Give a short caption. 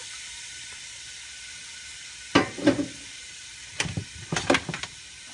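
Chopped onion sizzling in hot oil in a stainless steel skillet, the sizzle starting suddenly as the onion goes in and slowly fading.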